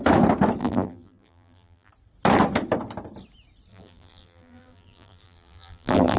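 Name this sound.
stones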